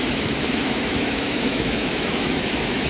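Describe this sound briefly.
Steady rushing of water in a gorge, an even, unbroken roar of falling and running water.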